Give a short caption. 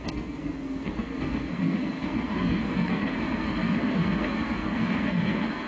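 A train passing on the San'yō Line.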